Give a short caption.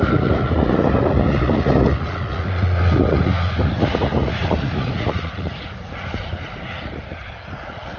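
Aircraft engines passing overhead.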